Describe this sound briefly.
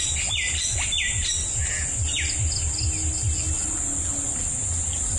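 Birds calling over a steady high insect drone.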